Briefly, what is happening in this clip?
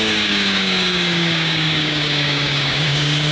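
Motorcycle engine heard from an onboard camera at speed, its pitch rising and falling slowly as the rider accelerates out of and slows into corners.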